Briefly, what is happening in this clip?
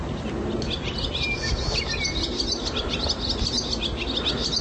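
Birds chirping continuously in quick, high-pitched notes.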